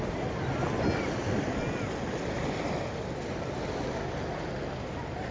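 Ocean surf washing onto a sandy beach, a steady rush of water.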